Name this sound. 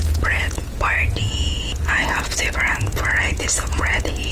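pouring drink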